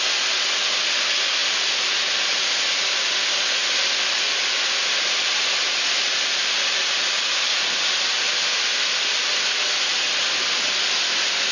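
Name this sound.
steam vent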